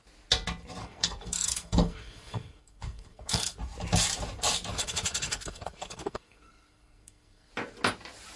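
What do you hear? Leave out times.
Hand tools working the rusty fasteners of a radiator fan shroud: a screwdriver scraping and turning, with small metal parts clinking and tapping on the bench.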